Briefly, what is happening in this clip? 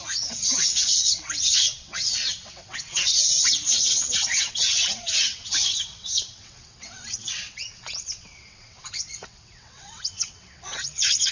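Young macaques screeching and squealing.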